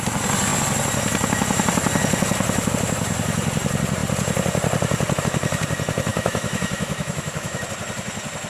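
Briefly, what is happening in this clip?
CH-47 Chinook tandem-rotor helicopter lifting off and flying overhead, its rotors beating in a rapid, even rhythm.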